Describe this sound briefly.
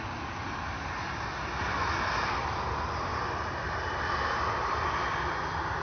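Rolls-Royce Trent XWB jet engines of an Airbus A350-900 running as the airliner rolls along the runway.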